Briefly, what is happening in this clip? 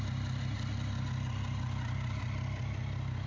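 Triumph Street Triple 675 R's three-cylinder engine idling steadily.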